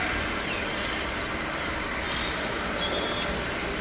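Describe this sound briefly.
Steady low background rumble.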